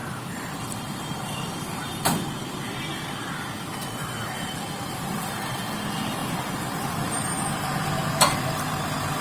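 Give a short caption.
Diesel engine of a loaded dump truck running steadily.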